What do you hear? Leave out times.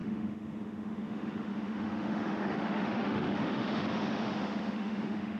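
Ocean surf washing on a beach.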